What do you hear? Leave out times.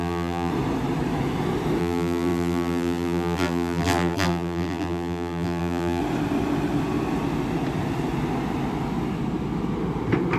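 Old Hitachi crawler excavator's diesel engine running steadily under digging load.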